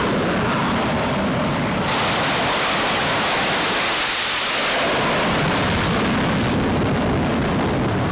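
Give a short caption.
Jet aircraft engines at high power during carrier catapult launches, including an F/A-18 Super Hornet: a loud, continuous roar and hiss.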